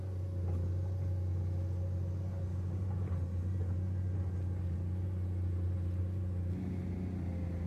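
Komatsu PC210 excavator's diesel engine running with a steady low drone, its tone shifting slightly about six and a half seconds in.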